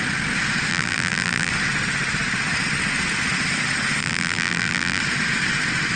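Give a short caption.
Racing kart engine running steadily, heard through the driver's helmet-camera microphone.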